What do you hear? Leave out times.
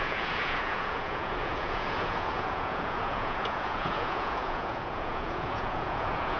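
Airbus A320 jet engines on final approach, a steady rushing noise that swells and eases only slightly.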